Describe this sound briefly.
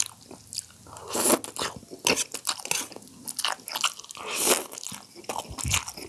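Close-miked eating sounds of soupy instant noodles: chewing and slurping, with many sharp wet mouth clicks and smacks in quick, irregular succession.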